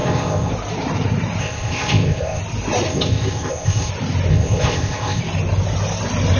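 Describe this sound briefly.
Six-wheel diesel dump trucks running on a dirt road, a steady low engine drone that swells and eases as they move.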